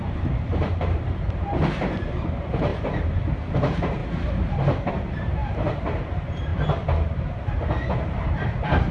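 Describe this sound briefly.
JR Shikoku 2000 series diesel tilting train running at speed, heard from inside the passenger cabin: a steady low rumble with the wheels clicking irregularly over rail joints.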